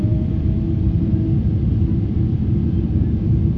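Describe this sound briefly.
Steady cabin roar of a Boeing 777-300 in its climb after takeoff, jet engines and airflow heard from a window seat over the wing.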